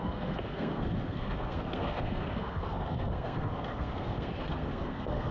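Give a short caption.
Mountain bike riding over a muddy dirt trail: tyres rolling through mud with small clicks and rattles from the bike, under a steady rush of wind on the microphone.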